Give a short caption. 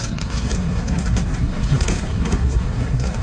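Car driving over a rough unpaved dirt and gravel road, heard from inside the cabin: a steady low rumble with scattered clicks and rattles from stones and bumps under the tyres.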